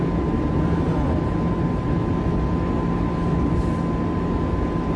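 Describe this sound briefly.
Cabin noise inside a TTC Bombardier Flexity Outlook streetcar.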